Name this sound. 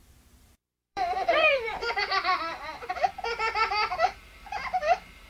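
child laughter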